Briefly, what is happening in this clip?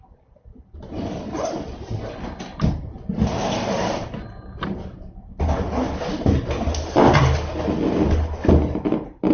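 Large cardboard box being handled and turned over on a wooden floor: rubbing, scraping and sliding in irregular bursts, with several sharp knocks.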